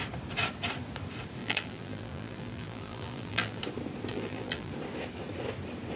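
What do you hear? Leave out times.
Crunching bites and chewing of frost-covered ice popsicles: irregular sharp cracks and crackles of ice breaking between the teeth.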